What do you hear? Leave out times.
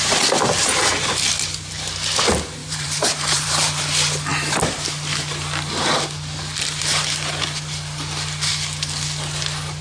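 Knocks and clunks as a car battery is lifted out of the engine bay.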